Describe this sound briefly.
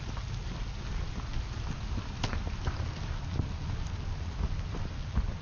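Steady hiss of rain falling, over a low rumble, with scattered footsteps on wet, muddy ground.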